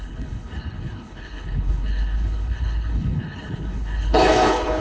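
Locomotive air horn giving one blast of about a second near the end, a chord of several notes, over a low rumble of an approaching train.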